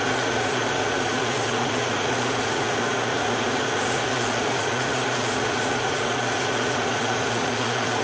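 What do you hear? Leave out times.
Film projector running with a steady, loud whir and hum.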